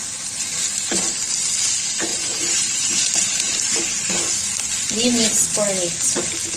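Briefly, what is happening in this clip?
Fish pieces in sauce with peppers and onion sizzling in a non-stick wok while a wooden spatula stirs them. Scattered scrapes and knocks of the spatula against the pan are heard throughout.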